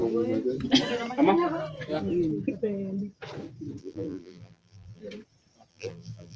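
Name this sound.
voices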